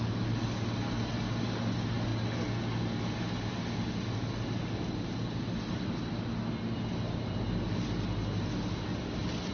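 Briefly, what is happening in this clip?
CPP cast film extrusion line running: a steady low machine hum with a thin, steady high-pitched tone over it and a few scattered clicks.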